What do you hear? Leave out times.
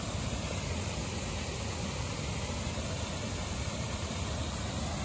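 Steady rushing noise of a vehicle in motion, heaviest in the low range, with wind noise mixed in.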